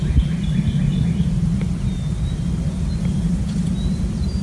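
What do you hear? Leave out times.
Outdoor ambience: birds chirping and calling now and then over a low, steady background rumble.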